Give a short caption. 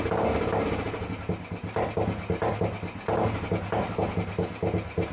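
1984 Royal Enfield Bullet's single-cylinder engine running.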